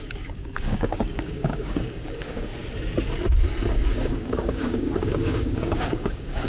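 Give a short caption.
Snow being knocked and brushed off by hand: soft patting and scraping.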